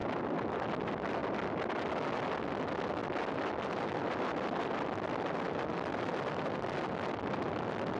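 Steady wind rushing and buffeting over the microphone of a moving car, mixed with the car's road noise at cruising speed.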